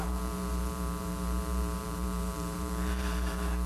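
Steady electrical mains hum in the church sound system: a low drone with a buzz of higher overtones, unchanging throughout.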